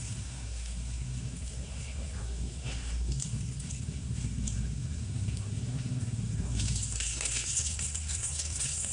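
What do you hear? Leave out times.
Singdas (samosas) deep-frying in hot oil in an iron kadai.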